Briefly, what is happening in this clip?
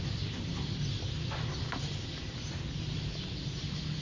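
Steady outdoor background of birds chirping over a low, even hum, with a few faint clicks.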